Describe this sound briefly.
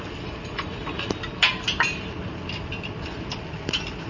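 Scattered light metallic clinks and taps from hand work on a Royal Enfield engine's magneto side cover as it is fitted, over a steady low hum.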